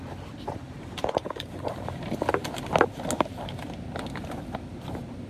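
Clicks and rustles of plastic-domed rotisserie-chicken containers handled with a gloved hand close to the phone, over a steady low store hum.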